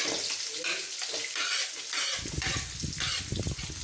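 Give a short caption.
Hot oil frying in an aluminium kadai as chopped onions are scraped off a wooden board with a steel spoon and tipped into it.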